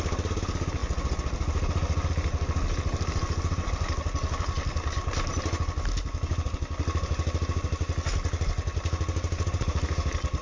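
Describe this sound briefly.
Royal Enfield Bullet 350's single-cylinder four-stroke engine running steadily while the bike is ridden over a rough, rocky dirt trail, its low, even firing beat carrying throughout.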